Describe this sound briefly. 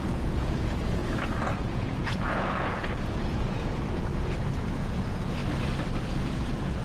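Outboard motor running steadily in reverse under a constant spattering of water and live baitfish as a cast net full of bait is emptied into the live well.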